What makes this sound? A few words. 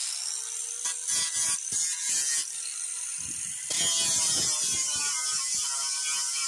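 angle grinder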